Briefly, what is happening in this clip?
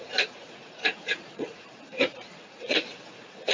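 Kitchen knife chopping an onion on a cutting board.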